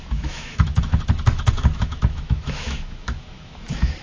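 Computer keyboard typing while code is edited: a fast, even run of key taps about a second in, with scattered single key presses around it.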